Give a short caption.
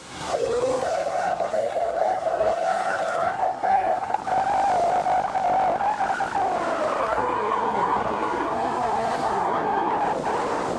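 Boat engine running with a wavering whine that rises in pitch for a moment, over rushing wind and water.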